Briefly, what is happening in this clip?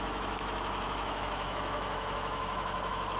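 Opel 2.4-litre C24NE four-cylinder engine running on a Varajet II carburettor instead of fuel injection, idling steadily.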